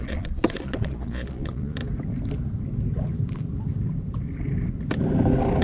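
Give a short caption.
Water splashing and lapping as someone moves through shallow water beside the hull.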